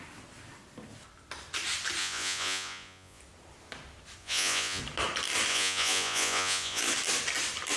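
Trigger spray bottle misting cleaner onto a leather car seat, many quick sprays in a row at about three a second through the second half. A softer, shorter hiss comes about one and a half seconds in.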